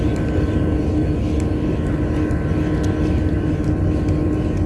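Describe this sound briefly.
Steady, low engine drone with a constant hum, like distant traffic or an aircraft.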